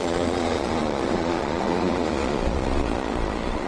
Soundscapes > Urban
Berlin - Metro Drive Away Cool
I recorded this while visiting Berlin in 2022 on a Zoom field recorder.
public-transport, fieldrecorder, germany, berlin, traveling